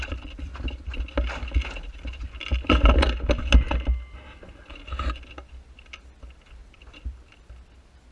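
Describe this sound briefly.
Rustling, scraping and knocking of an airsoft rifle with a mounted action camera and the player's gear as he pushes through brush, with heavy low rumble of handling on the camera microphone.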